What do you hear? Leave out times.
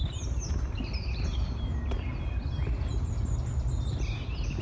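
Several songbirds singing at once in woodland, short chirps and trills overlapping.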